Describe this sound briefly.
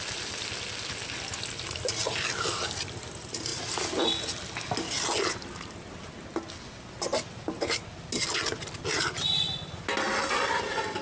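Curry sizzling in a metal kadai while a metal spatula stirs and scrapes it against the pan in quick uneven strokes.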